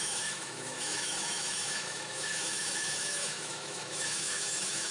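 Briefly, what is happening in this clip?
Vertical band saw cutting lengthwise through a charred log, a steady rasping cut with a faint whine.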